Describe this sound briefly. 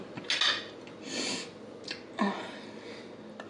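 Close-miked eating sounds.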